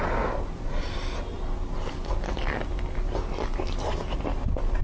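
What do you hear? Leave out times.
Close-miked biting and chewing as meat is gnawed off a bone held in the hand, with many small wet clicks and smacks.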